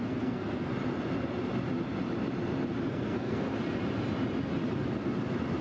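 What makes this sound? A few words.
freight train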